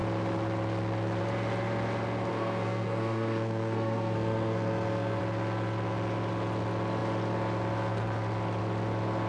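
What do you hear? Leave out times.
Searey amphibian's pusher engine and propeller heard from inside the cockpit, running at a steady power setting.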